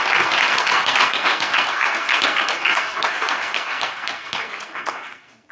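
Audience applauding, a dense patter of many hands clapping that thins out and dies away about five seconds in.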